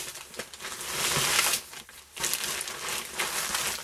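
A bag rustling and books being handled as the next book is pulled out, in several noisy stretches, loudest about one and a half seconds in.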